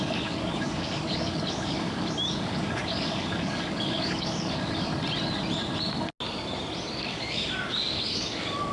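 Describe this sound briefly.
Many small birds chirping and twittering all around, with a steady faint hum underneath.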